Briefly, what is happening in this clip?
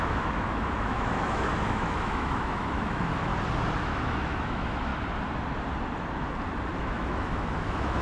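Road traffic: a steady wash of cars going by, swelling and easing several times as vehicles pass.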